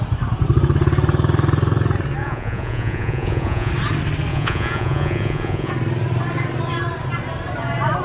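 Motor scooter engine running close by, loudest from about one to two seconds in, then running on more quietly under the voices of people in the street.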